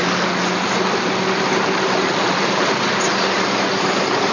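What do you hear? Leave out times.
Sea-Doo GTX personal watercraft engine running steadily at slow speed as the craft pulls away, a constant hum with an even pitch.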